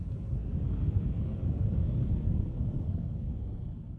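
Outdoor ambience outside a building entrance: a steady low rumble of noise, swelling slightly in the middle, with no clear individual event.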